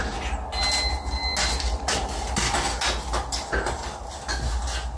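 A cat's claws catching and scraping on a rope net and wooden climbing frame as it climbs: scattered soft clicks and scratches.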